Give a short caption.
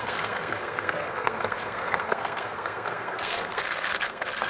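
Model locomotives running on a model railway: a steady electric-motor whir and wheel noise on the track.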